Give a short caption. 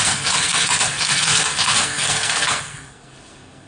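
SCM Hamann Automatic 505 motor-driven mechanical calculator working through a multiplication.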